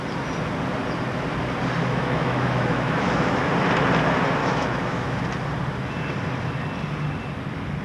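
City street traffic: a steady hum of engines with a passing vehicle that swells to its loudest about halfway through, then fades away.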